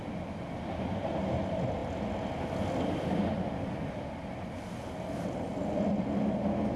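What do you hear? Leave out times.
Keisei AE-series limited express train running at speed, heard from inside the passenger car: a steady rumble of wheels on the track.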